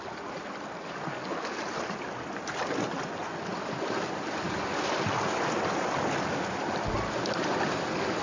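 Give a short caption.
Sea waves washing in.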